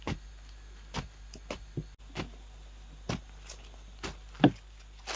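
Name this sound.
digging stick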